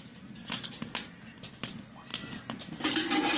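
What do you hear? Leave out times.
A cat meowing a few times over scattered clicks and knocks as stones and a metal wok are set on a small fire stove.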